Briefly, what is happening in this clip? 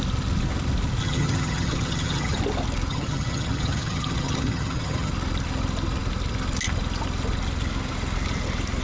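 Steady low rumble of wind on the microphone and water lapping against the hull of a small boat at sea, with a few scattered sharp clicks and knocks.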